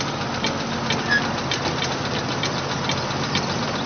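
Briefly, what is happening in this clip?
Toy remote-control crawler bulldozer running as it pushes sand.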